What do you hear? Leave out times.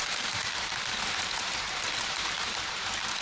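HO-scale model train running on KATO Unitrack: a steady rattling clatter of small metal wheels on the rails, full of fine rapid clicks.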